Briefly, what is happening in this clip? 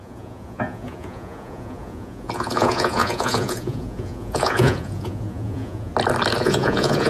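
Water running from a water dispenser's tap as a cat paws its lever.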